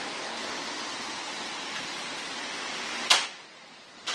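Steady wind noise on the microphone. About three seconds in comes one sharp bang as a metal flood-barrier beam is handled against the scaffold tower. The rush drops away for about a second after the bang and returns with a small click.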